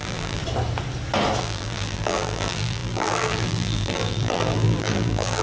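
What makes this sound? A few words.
spoon stirring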